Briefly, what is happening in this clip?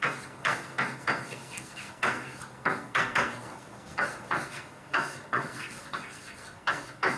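Writing on a board by hand.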